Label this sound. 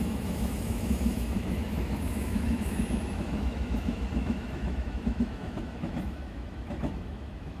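electric train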